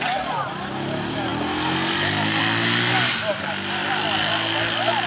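A motorcycle engine running past, its note climbing for a couple of seconds, then dropping and running on lower, under the chatter of a crowd of voices.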